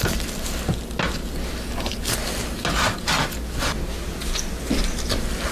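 Irregular knocks and light scrapes of hand food preparation with kitchen utensils, the sharpest knock about three seconds in.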